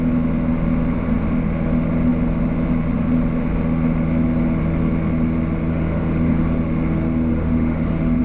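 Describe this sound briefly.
Cessna 152's Lycoming O-235 four-cylinder engine and propeller droning steadily in cruise, heard from inside the cabin.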